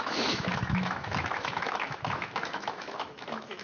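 Congregation applauding, many hands clapping at once and then thinning out toward the end.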